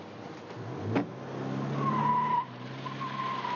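A car door shuts about half a second in. Then the BMW police saloon's engine revs as the car pulls away, and a wavering tyre squeal runs through the second half as it turns.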